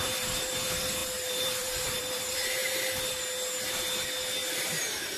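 Ferrex 20 V cordless handheld vacuum cleaner running at full suction with a steady whine over a dirty car footwell mat. About four and a half seconds in, the whine stops holding steady and the motor starts to wind down.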